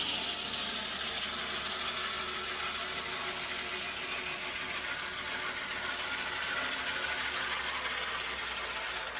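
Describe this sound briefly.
Foley Belsaw circular sawmill blade cutting through a dried oak log, with the Ford 4000 tractor that drives it running under load.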